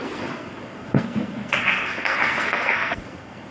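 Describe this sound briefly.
A tennis rally on an indoor hard court.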